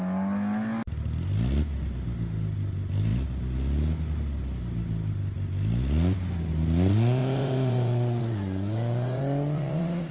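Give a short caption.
Historic rally car engines revving at a stage start: one car leaves early on.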